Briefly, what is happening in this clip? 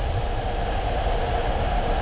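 Wind buffeting the microphone and tyre hum of a Brompton folding bike speeding downhill, with a steady whine running under a heavy low rumble.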